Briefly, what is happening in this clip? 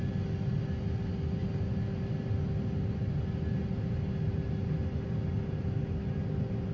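Steady jet aircraft noise on the ground: a low rumble with a steady whine over it, heard from inside an airliner cockpit.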